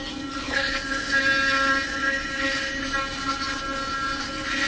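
usmile Y1S sonic electric toothbrush running in Clean mode while brushing teeth: a quiet, steady hum.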